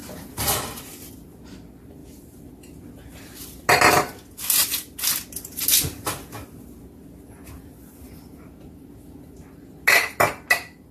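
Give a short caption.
Kitchenware clinking and clattering as it is handled and set down on a counter.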